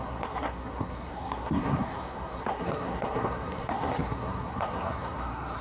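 Fireworks going off: a string of irregular sharp bangs and pops, about ten in six seconds.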